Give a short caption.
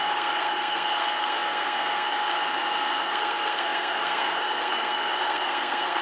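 Homemade dual-rotor permanent-magnet motor with coil-driven rotors spinning at high speed, about 3,470 rpm, giving a steady, unchanging whine.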